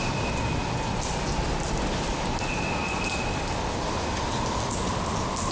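Heavy hurricane rain pouring down and running off a roof edge: a steady rushing hiss with scattered drips and splashes.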